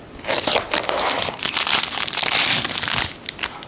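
A foil biscuit wrapper being torn open and crinkled by hand, crackling for about three seconds, then a few light clicks as a biscuit is pulled out.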